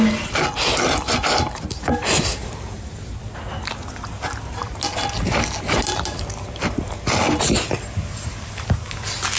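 A dog eating dog food from a stainless-steel bowl: irregular crunching, chewing and licking in bursts with short pauses, thinning out near the end.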